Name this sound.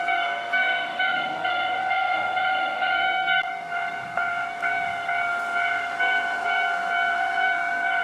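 level crossing alarm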